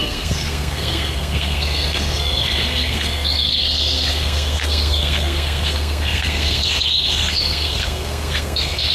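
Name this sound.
songbird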